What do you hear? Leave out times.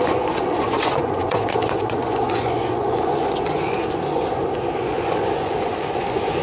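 Old clay bricks knocking and clinking against each other as they are set in place by hand.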